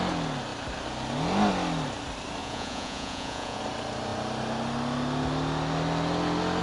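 TVS Apache RTR 310's single-cylinder engine pulling uphill in a low gear. Its revs blip up and down briefly about a second in, then climb slowly and steadily as the bike accelerates, over a steady hiss of wind and road noise.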